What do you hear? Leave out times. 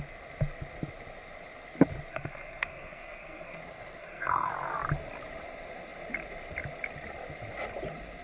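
Steady background noise aboard a sportfishing boat at sea, broken by scattered knocks and thumps on deck.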